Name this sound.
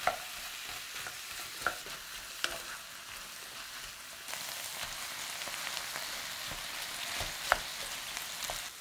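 frying pan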